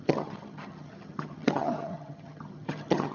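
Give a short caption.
Tennis rally on a clay court.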